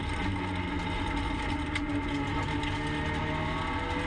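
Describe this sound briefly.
Peugeot 208 R2B rally car's engine, heard from inside the stripped cabin, driven hard at stage pace: the revs climb and drop again and again through the gears and the corners.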